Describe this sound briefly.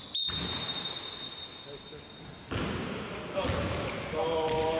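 Basketball game sounds on a hardwood gym court: the ball bouncing on the floor and players' feet.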